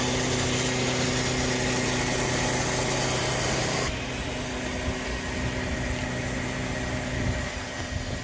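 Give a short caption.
Concrete mixer lorry's diesel engine running steadily, turning the drum as concrete is poured.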